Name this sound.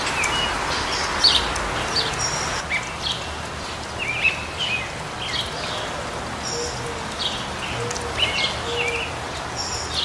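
bird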